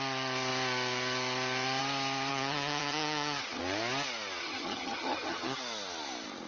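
Stihl MS170 two-stroke chainsaw cutting through a log under load, its engine note held steady, then breaking free of the cut about three and a half seconds in, with the revs rising and falling several times as the throttle is worked.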